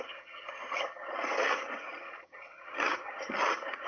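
Purple ice chunks dusted with matcha and milk powder crunching as they are bitten and chewed: a series of crisp crunches about every half second to second, the loudest about three seconds in.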